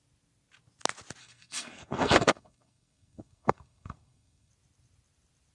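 Craftmade Pro Builder ceiling fan running with only a faint hum, with several sharp clicks and a brief louder rustling noise about one and a half seconds in.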